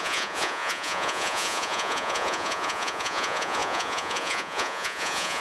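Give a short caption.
Metalworking machinery running with a continuous dense clatter of small knocks and rattles over a steady mechanical noise.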